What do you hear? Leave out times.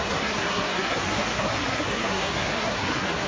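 Ocean surf, waves breaking and washing up the beach in a steady rushing noise.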